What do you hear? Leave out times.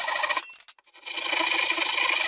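A hand sanding block rubbed along the edge of a wooden panel.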